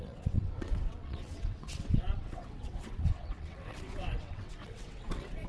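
Voices talking, not close to the microphone, over a steady low rumble, with a couple of sharp knocks, about one and a half seconds in and near the end.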